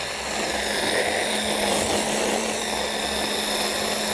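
Hand blender with a mini chopper bowl attachment running steadily, its motor and blade whirring through cooked artichokes and potato.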